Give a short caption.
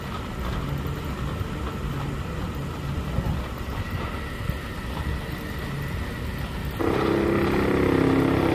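Small belt-driven metal lathe running with a steady mechanical drone.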